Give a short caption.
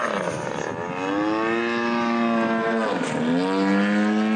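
Radio-controlled aerobatic model airplane flying overhead. Its motor and propeller pitch rise and fall constantly with the throttle.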